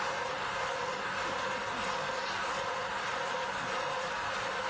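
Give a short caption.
Steady machine or vehicle running noise: a loud, even rush with a constant hum of several tones, starting suddenly at the outset and holding unchanged.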